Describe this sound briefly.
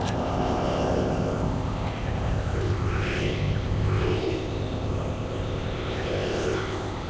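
Road traffic: several motor vehicles, motorcycles among them, passing one after another, each swelling up and fading away over a steady outdoor background.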